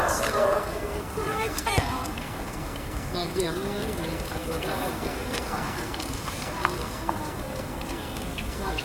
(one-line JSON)
{"title": "Roma, IT, Parco Villa Torlonia - At dawn", "date": "2013-10-11 19:00:00", "description": "At dawn in the park of Villa Torlonia in Rome: ranting blackbirds, dogs, joggers, children, a small babbling well, a plane approaching Roma Ciampino... Tascam RD-2d, internal mics.", "latitude": "41.91", "longitude": "12.51", "altitude": "48", "timezone": "Europe/Rome"}